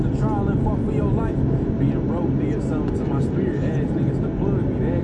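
Indistinct men's voices talking and calling out over a steady low background rumble.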